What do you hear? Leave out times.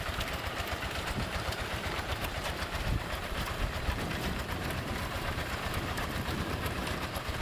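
Yanmar single-cylinder horizontal diesel engine of a two-wheel hand tractor running steadily under load while it plows a flooded paddy, with a fast, even chug.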